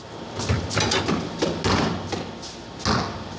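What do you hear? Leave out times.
A basketball bouncing on a concrete court, a string of sharp bounces.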